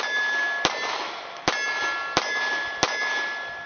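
Bersa TPR9 9mm pistol fired five times at an even pace, under a second apart, each shot followed by steel targets ringing with clear, lasting tones that fade away after the last shot.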